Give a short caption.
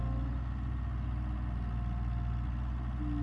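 John Deere 318D skid steer's diesel engine running steadily as the loader works a gravel pile.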